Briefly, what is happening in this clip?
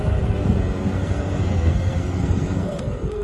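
Small crawler bulldozer's diesel engine working under load as the dozer shoves a pile of stumps, brush and concrete rubble, its pitch rising and falling repeatedly as the load changes, with a few sharp knocks.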